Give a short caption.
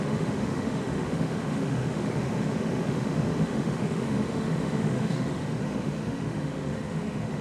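Silverline Comet island range hood's extractor fan running: a steady rush of air with a faint motor hum.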